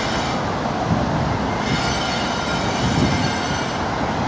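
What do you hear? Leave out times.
Class 59 diesel locomotive 59204 hauling a loaded stone train slowly into a siding. Its wheels squeal high-pitched in spells that come and go, over the steady noise of the train.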